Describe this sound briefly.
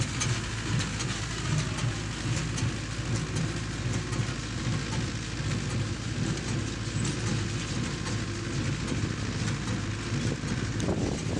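Ursus C-360 tractor's four-cylinder diesel engine running steadily under load, driving a Sipma Z224 square baler whose plunger and pick-up clatter rhythmically as it bales straw.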